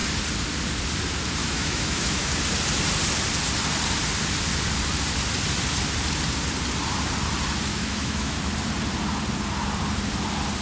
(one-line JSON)
{"title": "Spremberg, Germany - Reeds hissing in the wind", "date": "2012-08-24 13:57:00", "description": "A few plants grow in the debris around the mine edge. Here reeds in an almost dry pool blow in the wind. A vehicle grinds uphill half a kilometer away.", "latitude": "51.59", "longitude": "14.29", "altitude": "84", "timezone": "Europe/Berlin"}